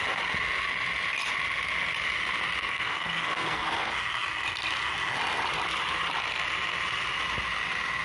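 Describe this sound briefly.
Battery-powered Tomy Thomas toy trains running on plastic track: a steady high gear whine from the small motor with a rattle of wheels on the track. A few sharp clicks stand out.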